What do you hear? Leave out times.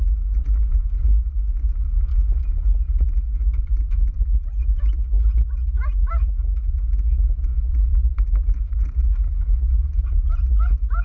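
2010 Jeep Wrangler JK Sport driving, a steady low rumble of road and wind.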